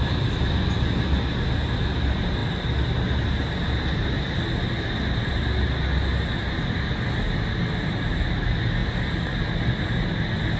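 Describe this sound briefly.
Night ambience: a steady, high-pitched chorus of night insects with a faint chirp repeating regularly, over a low rumble of distant road traffic.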